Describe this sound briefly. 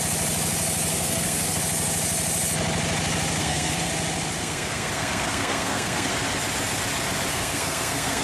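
Large band sawmill running as its blade cuts along a log: a steady motor hum with a high whine.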